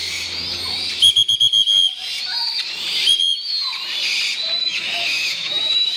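Several young black-winged kite chicks calling to be fed: thin, high whistling calls throughout, with a loud rapid string of about seven piping notes a little over a second in and another piping note in the middle.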